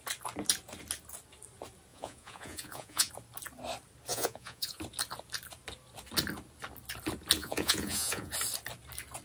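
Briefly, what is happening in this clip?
A person eating fish curry close to the microphone: steady chewing with frequent small, irregular clicks and snaps.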